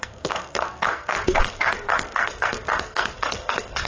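A few people clapping by hand, a quick, uneven run of claps.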